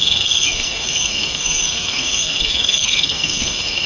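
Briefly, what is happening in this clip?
Night insects, crickets, chirping in high-pitched repeating pulses, several rhythms overlapping.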